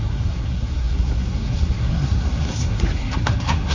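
Car engine idling in stopped traffic, heard from inside the cabin as a low steady rumble. A few faint clicks come near the end.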